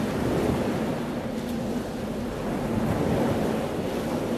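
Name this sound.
wind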